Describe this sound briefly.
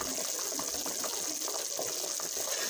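Pot of beef chunks boiling hard in water.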